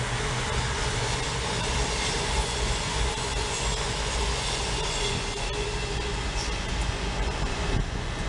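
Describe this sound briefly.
A train moving through a station.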